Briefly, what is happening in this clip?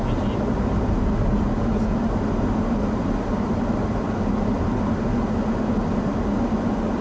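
Steady in-cabin noise of a Daihatsu Rocky 4WD driving on a snow-covered road: tyre noise and the engine running at an even speed.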